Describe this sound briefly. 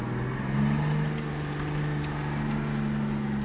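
Off-road 4x4's engine running under load as it drives over a gravel riverbed, heard from inside the cab; its pitch steps up and down several times as the revs change.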